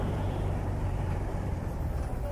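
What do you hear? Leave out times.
Steady low rumble of a motorcycle ridden slowly through town traffic close behind a truck: engine and road noise with no distinct event standing out.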